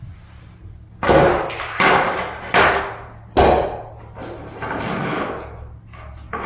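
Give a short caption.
Push-pull control cables and metal fittings of a hydraulic control valve being handled on a tabletop.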